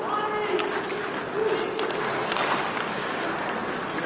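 Ice hockey play in a rink: skates scraping the ice and a few sharp clacks of sticks and puck, with drawn-out shouted calls from voices on or around the ice.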